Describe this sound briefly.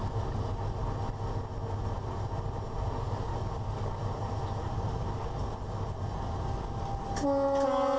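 Electric locomotive running at speed, heard inside the driver's cab: a steady rumble of wheels and running gear.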